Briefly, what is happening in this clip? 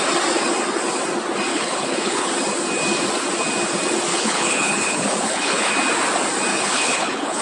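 A steady machine hum and hiss of running factory equipment, with changing rustles of plastic film as a metal shaft is worked into the core of a PE film roll.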